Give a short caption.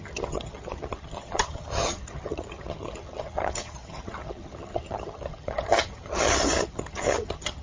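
Close-miked eating of spicy instant black bean noodles with sliced green chilies.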